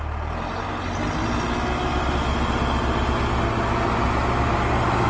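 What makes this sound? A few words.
engine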